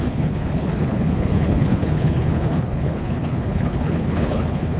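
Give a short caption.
Kobelco hydraulic excavators' diesel engines running as they work a demolition site: a steady low rumble, with a few faint clanks.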